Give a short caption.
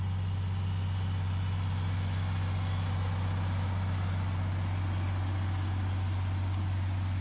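John Deere 4020 tractor's six-cylinder engine running steadily under load while pulling a six-row corn planter.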